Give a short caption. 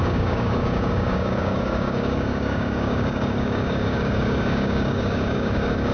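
ATV engine running steadily under way on a gravel road.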